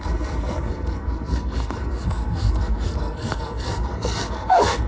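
Labrador retriever panting: short raspy breaths at about four a second. Near the end it lets out a short whine that falls steeply in pitch, the start of its crying.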